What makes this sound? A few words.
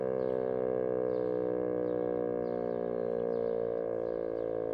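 siren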